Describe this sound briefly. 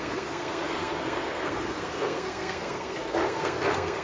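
Tracked excavator's diesel engine and hydraulics running steadily while it digs earth.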